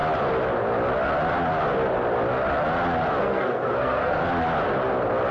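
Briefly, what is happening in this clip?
Motorcycle engine running hard inside a steel-mesh globe of death.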